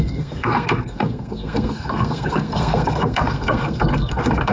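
Hydraulic hose fitting being screwed onto a control valve by hand: irregular small metal clicks and scrapes as the threads and hose fitting turn.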